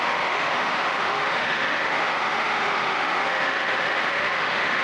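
Piper PA-28's piston engine and propeller droning steadily in flight, heard inside the cockpit as a constant hum over a broad hiss.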